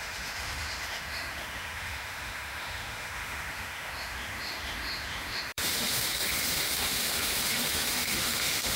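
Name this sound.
stream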